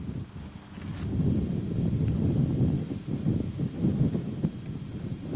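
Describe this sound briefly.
Wind buffeting a camcorder microphone: a gusty low rumble that swells and fades irregularly.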